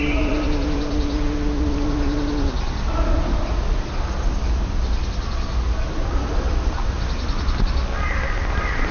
path of seasons, march forest, piramida - bumblebee, dry leaves